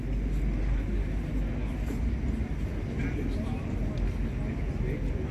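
Steady low rumble of outdoor town-square ambience, with a few faint voices from the crowd standing around.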